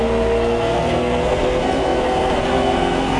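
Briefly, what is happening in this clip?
Holden VT Commodore saloon race car's V6 engine heard from inside the cabin, pulling hard with the revs climbing steadily through each gear.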